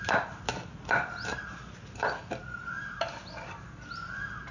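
Kitchen knife chopping ginger on a wooden cutting board: about half a dozen sharp knocks in the first two and a half seconds, most followed by a brief ring. Then the chopping stops.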